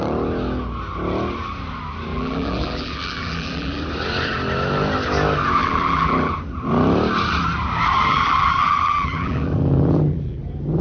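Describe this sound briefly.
Ford Mustang doing donuts: tyres squealing in repeated long swells while the engine revs up and down over and over.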